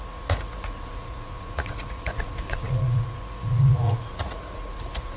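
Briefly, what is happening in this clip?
Typing on a computer keyboard: irregular keystroke clicks at an uneven pace, over a steady faint electrical hum.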